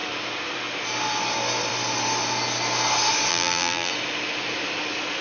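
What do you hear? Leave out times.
Portable table saw starting up with a rising whine, running steadily.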